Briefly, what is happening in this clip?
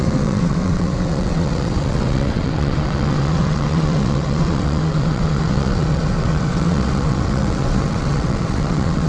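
Kawasaki Z650's parallel-twin engine running while riding.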